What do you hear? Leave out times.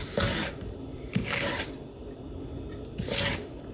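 Chef's knife slicing a jalapeño into thin strips on a plastic cutting board: about half a dozen sharp, unevenly spaced taps of the blade against the board, some with a short scrape as it cuts through.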